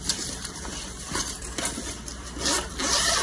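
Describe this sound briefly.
Black nylon duffel bag being handled.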